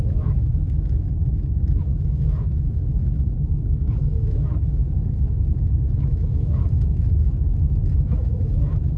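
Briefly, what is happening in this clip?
Steady low rumble of a car driving on a snow-covered road, heard from inside the cabin: engine and tyre noise.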